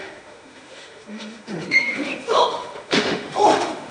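Thuds and bumps of actors scuffling on a wooden stage in a staged fight, with two loud sharp impacts about three seconds in, echoing in the hall.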